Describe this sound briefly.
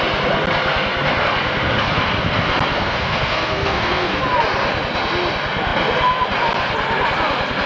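Kettle Moraine Railway steam locomotive hissing steam in a loud, steady rush, with faint voices under it.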